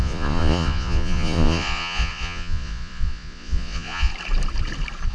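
Water sloshing and lapping around a kayak with paddle strokes, and wind rumbling on the action camera's microphone.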